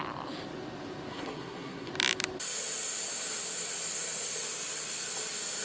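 A newborn baby's faint crying, with a short rattling clatter about one and a half seconds in. Then, from a cut, a steady loud hiss takes over.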